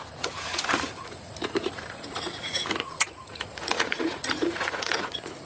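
Plastic snack pouch crinkling as a hand digs into it, mixed with crunching as crisp banana sticks are bitten and chewed: an irregular run of sharp crackles and clicks.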